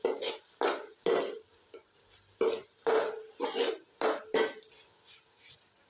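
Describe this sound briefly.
A metal ladle scraping and knocking against a metal pan while stirring diced potatoes: about a dozen sharp strokes, each leaving a short ring from the pan.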